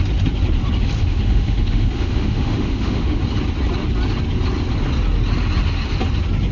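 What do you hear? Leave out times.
Diesel bus engine running with a steady low rumble and road noise, heard from inside the bus cabin as it drives slowly over a rough, unpaved road.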